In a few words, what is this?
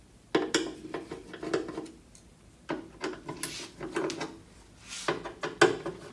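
screwdriver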